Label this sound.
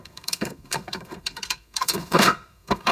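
makeup compacts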